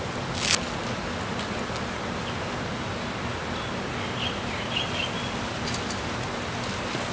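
Outdoor park ambience: a steady low rumble with a single click under half a second in and a few faint bird chirps around the middle.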